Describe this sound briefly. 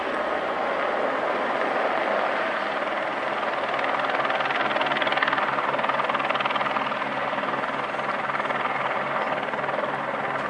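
Helicopter hovering just above the ground.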